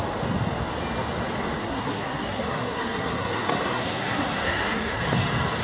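The Flying Scotsman steam locomotive and its coaches rolling into the station, a steady noise of wheels running on the rails.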